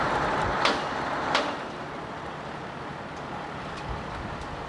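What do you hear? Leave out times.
Steady running noise of heavy equipment working at a railroad wreck.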